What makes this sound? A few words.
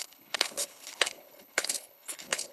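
sledgehammer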